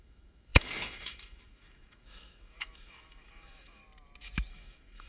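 A single sharp crack about half a second in, with a short ring after it, then a few lighter metallic clicks as an AR-15 rifle is handled and its magazine removed.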